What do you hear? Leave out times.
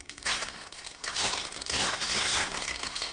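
Foil wrapper of an Upper Deck hockey card pack being torn open and crinkled as the cards are pulled out.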